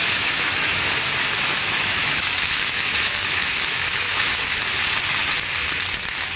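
Several long strings of red firecrackers going off at once, making a loud, dense, unbroken crackle.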